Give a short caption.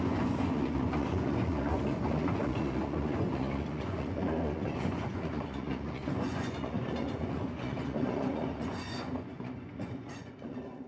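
A train running on track, a steady rumble with repeated clicks.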